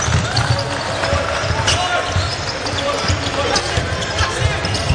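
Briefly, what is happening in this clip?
Live basketball play in a large hall: the ball bouncing on the hardwood floor, and players and spectators calling out.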